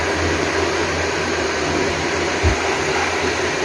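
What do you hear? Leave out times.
Steady whir of an electric fan running in the room.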